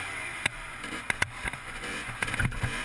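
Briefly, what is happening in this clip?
Dirt bike engine revving up and down as the bike is ridden around a motocross track, heard from a helmet-mounted camera, with wind noise and repeated knocks from the ride.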